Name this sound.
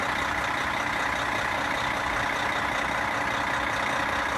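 diesel engine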